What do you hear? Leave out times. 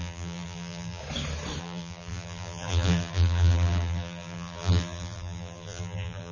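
Isuzu Deca dump truck's diesel engine running under load as the truck manoeuvres, revving up in short bursts again and again.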